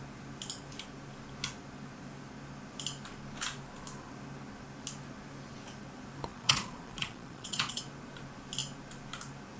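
Computer keyboard keys and mouse buttons clicking at irregular intervals, about a dozen sharp, faint clicks, over a faint steady low hum.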